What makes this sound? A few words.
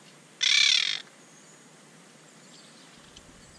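parakeet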